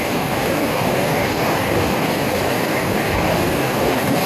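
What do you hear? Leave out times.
Shallow, fast mountain stream rushing over rocks and stones: a steady rush of running water.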